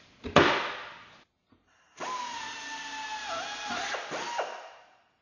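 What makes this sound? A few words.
air tool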